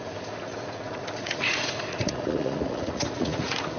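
Steady hum, with a single sharp click about three seconds in.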